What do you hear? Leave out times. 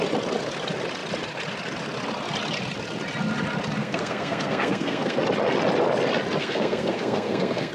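Republic P-47 Thunderbolt's Pratt & Whitney R-2800 radial engine running at low power as the fighter taxis, its level swelling and dipping, with wind buffeting the microphone.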